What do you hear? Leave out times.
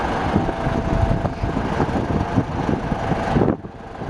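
Heavy diesel machinery engine running steadily. The sound breaks off and changes abruptly a few times.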